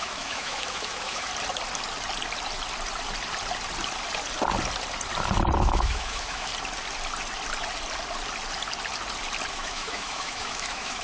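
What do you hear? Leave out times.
Steady water hiss heard underwater, from a submerged camera beside a baited fishing hook, with scattered knocks and bumps.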